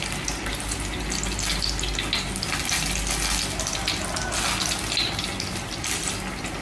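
A battered papaya strip deep-frying in hot oil in a wok: a steady sizzle with scattered crackles, and one sharper pop about five seconds in.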